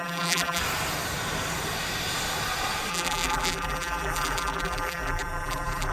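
Taff Vale Railway 0-6-2 tank engine No. 85 moving slowly on a goods train, with a steady hiss of steam. A low rumble grows louder over the last two seconds as the engine draws close.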